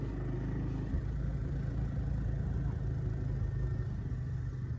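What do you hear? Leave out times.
Motor vehicle engine running steadily while moving.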